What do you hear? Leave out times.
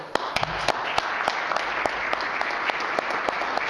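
Audience applauding. It breaks out all at once.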